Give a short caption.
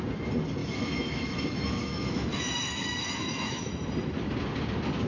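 Norfolk Southern work train rolling past.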